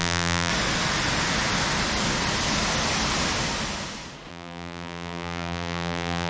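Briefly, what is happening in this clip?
Monsoon-swollen waterfall rushing steadily, a loud even roar of falling water.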